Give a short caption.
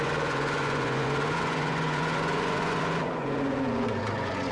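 Loud off-road trials buggy engine running under load at held revs while towing a car up a muddy bank on a line.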